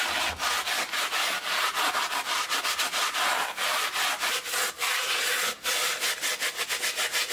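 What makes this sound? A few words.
scrubbing sponge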